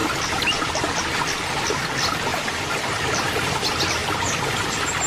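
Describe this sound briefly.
Running water trickling steadily, with a small songbird calling over it.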